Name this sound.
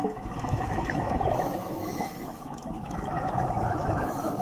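scuba bubbles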